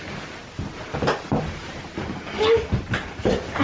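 Winter clothes being rummaged through in a plastic storage bin: scattered rustling and light knocks as items are pulled out, with a brief short vocal sound about two and a half seconds in.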